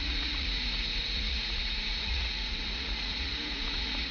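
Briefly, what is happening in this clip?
Snowmobile engine pulling away from a stop and accelerating along a groomed snow trail.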